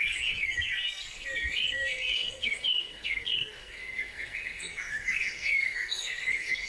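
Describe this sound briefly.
Spring birdsong: several small birds singing at once, with quick chirps, warbling phrases and rapid trills repeating throughout.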